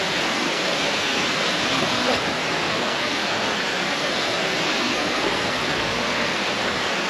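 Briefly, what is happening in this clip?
Marymere Falls: a waterfall's steady, unbroken rush of falling water.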